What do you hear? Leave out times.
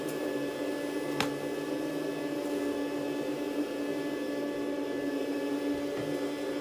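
Canister vacuum cleaner running steadily as its powered floor head is pushed over the floor.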